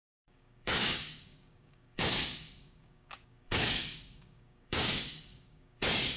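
Five suppressed .308 Winchester rifle shots fired through an AB Raptor 7.62 four-stack suppressor on a 3-inch reflex mount. Each is a sharp crack with a short fading tail, a little over a second apart, with a faint click between the second and third shots. The meter reads about 133 to 138 dB peak at mid-gun.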